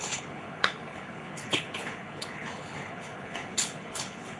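A person chewing a mouthful of rice and meat eaten by hand, with about six short, wet mouth smacks and clicks coming at irregular intervals.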